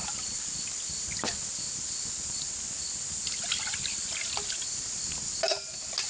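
Water trickling as it is poured from a metal water bottle into a metal cup. A light click comes about a second in and a sharper metallic knock about five seconds in.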